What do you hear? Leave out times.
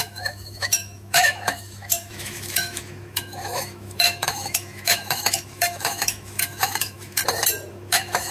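Metal spoon stirring liquid jelly in a glass bowl, clinking irregularly against the bowl's sides and bottom.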